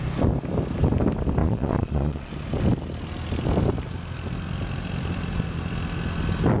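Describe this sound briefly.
Motorbike engine running at road speed, a steady low hum, with wind buffeting the microphone in uneven gusts.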